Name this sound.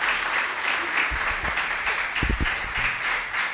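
applause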